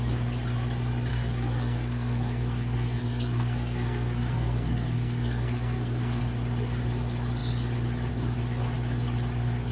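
Steady low hum with a fixed pitch, with faint water ticks and trickles over it.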